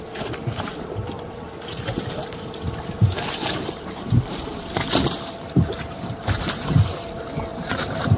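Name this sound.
footsteps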